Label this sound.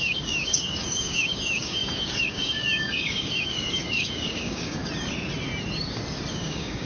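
bird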